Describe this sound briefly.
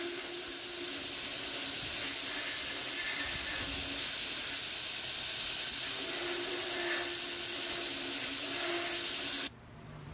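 Belt grinder running with a hardened 80CrV2 steel cleaver blade pressed to the abrasive belt, grinding in the bevels: a loud, steady hissing rasp with a hum underneath that comes and goes.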